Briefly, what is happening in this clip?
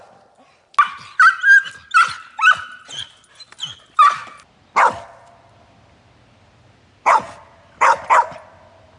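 Australian shepherd barking in quick runs of short, sharp barks, some higher and yelping.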